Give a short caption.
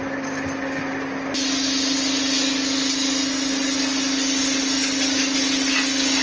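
A steady motor hum, with a few soft knocks as the damp sand mould is worked by hand.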